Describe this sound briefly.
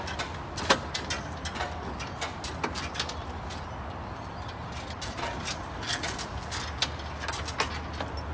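A Thomas 103 skid steer being hoisted on lifting chains: the chains clink and the machine's steel body knocks, over the steady low drone of an engine.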